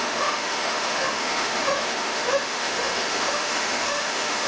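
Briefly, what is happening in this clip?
A ground fountain firework (a Diamond Fountain) spraying sparks with a steady, loud hiss, with small crackles now and then.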